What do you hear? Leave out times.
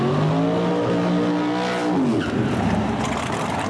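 Drag car's engine during a burnout.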